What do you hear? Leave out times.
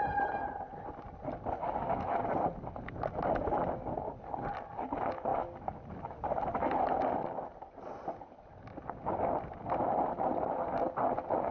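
Mountain bike rattling and clattering down a rocky, rooty trail.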